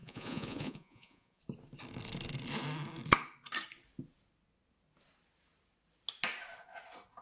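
Metal screw lid being twisted off a glass jam jar: two stretches of grinding as it turns, the second ending in a sharp click about three and a half seconds in as it comes free. A further click and a brief scrape near the end.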